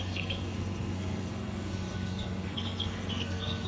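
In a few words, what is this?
model airplane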